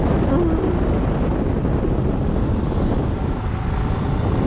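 Yamaha WR250X single-cylinder four-stroke motorcycle engine running steadily under way, mixed with wind noise on the rider's camera microphone.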